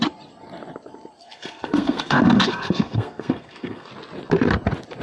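Irregular knocks and clatters of a hard plastic bait bucket's compartment tray being handled, with a sharp knock at the start, a busier run of clattering about two seconds in and another short burst near the end.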